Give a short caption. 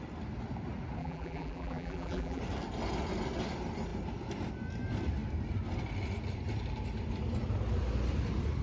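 Heritage streetcar rolling toward the camera and passing close.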